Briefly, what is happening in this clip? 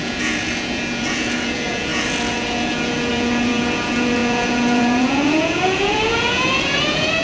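ICE 3 high-speed train pulling away from the platform, its electric traction drive whining as several tones together.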